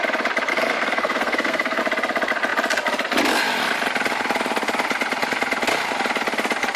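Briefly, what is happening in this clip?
2010 Honda CRF250R's single-cylinder four-stroke engine running steadily with a rapid, even firing beat.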